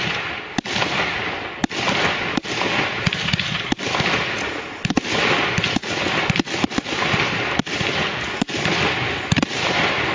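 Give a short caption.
Fireworks display.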